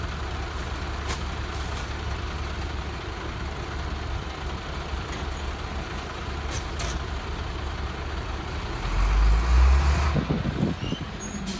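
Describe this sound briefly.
Rear-load garbage truck's diesel engine running steadily.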